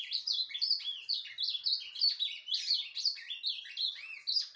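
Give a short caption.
Caged male ultramarine grosbeak (azulão) singing a continuous, rambling warble of quick chirping notes with no pauses, the soft run-on 'surdina' subsong that the owner asks about.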